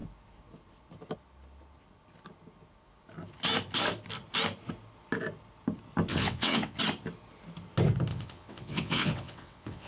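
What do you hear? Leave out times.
Hands handling and fitting a metal drawer slide, plastic parts and a wooden board: scattered clicks, knocks and light metallic clatter.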